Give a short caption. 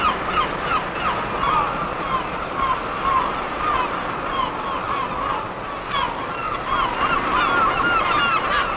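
A flock of birds calling.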